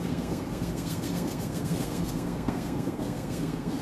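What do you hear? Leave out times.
Hands rubbing together with alcohol hand rub during hand hygiene: a run of quick, irregular swishing strokes of palm on palm and between the fingers.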